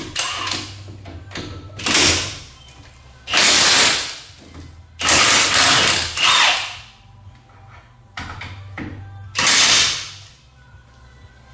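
Milwaukee M18 cordless impact wrench hammering in about six short bursts, the loudest about three and a half seconds in, as it breaks loose and spins out the 15 mm caliper bracket bolts.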